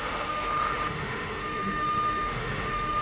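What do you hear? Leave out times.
Steady hum of running machinery with a thin, steady high whine.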